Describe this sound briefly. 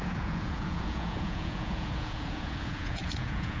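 Wind rushing over the microphone and road rumble from riding a bicycle at speed.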